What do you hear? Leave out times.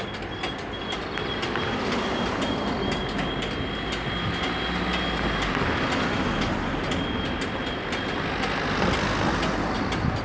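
Level crossing as the barriers rise after a train has passed.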